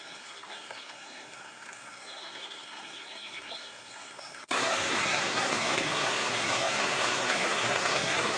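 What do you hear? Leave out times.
A small woodland brook rushing and splashing over mossy rocks and little cascades, a steady wash of running water.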